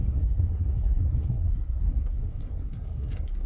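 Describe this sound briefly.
A Honda N-VAN's 660 cc three-cylinder engine and road noise, heard from inside the cabin as the van pulls away and drives on a six-speed manual: a steady low rumble with the engine note rising and falling a few times through the gears. Scattered light clicks and knocks are heard over it.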